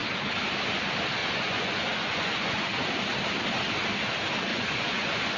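Steady rain falling: an even, unbroken wash of raindrops at a constant level.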